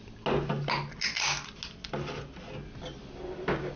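Glass and aluminium beer can knocking and clinking as they are picked up and handled on a desk: a cluster of sharp knocks in the first second and a half, then a few lighter ones.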